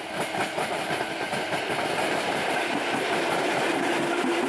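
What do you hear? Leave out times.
Two coupled PKP EN57 electric multiple units passing at speed, wheels clattering rhythmically over the rail joints.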